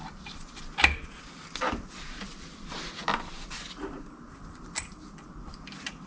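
Scattered light metal clicks and scrapes of bolts being fitted and tightened into the cap between a two-stage vacuum pump's primary and secondary stages, with one sharper knock about half a second in.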